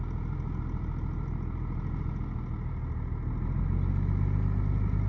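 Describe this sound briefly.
Heavy diesel engine of earthmoving machinery running steadily under load.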